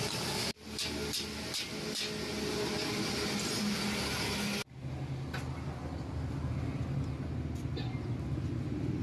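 Four sharp metallic clicks about a second in, evenly spaced, from pliers working steel binding wire on rebar crossings. Later comes a steady low hum of background noise.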